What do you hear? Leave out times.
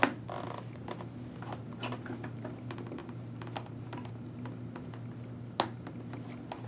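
Hands pressing a Schuberth C3 helmet's padded neck roll back into the shell: fabric and foam rustling, with sharp plastic clicks and snaps as it seats.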